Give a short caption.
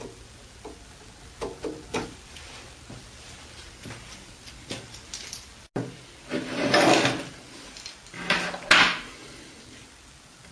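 Small metal parts being handled: scattered light clicks.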